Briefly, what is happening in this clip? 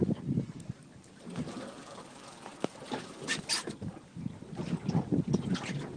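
Water lapping and sloshing against the side of a small boat, swelling and fading irregularly, with scattered knocks and clicks.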